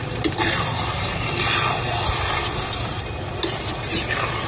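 Steel slotted spoon stirring a thick brinjal bharta in an iron kadhai over a wood fire: soft, faint scraping and stirring with a couple of light knocks against the pan.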